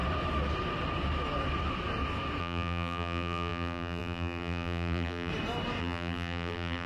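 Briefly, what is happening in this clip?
Metro train at the platform, its electric equipment giving a steady whine and a slowly falling tone over a low rumble, with the chatter of a crowded platform.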